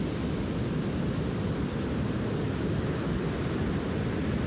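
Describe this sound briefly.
Waves breaking on a sandy beach together with wind on the microphone: a steady rushing noise, heaviest and flickering in the low end.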